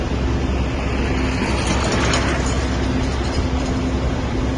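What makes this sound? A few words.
truck crane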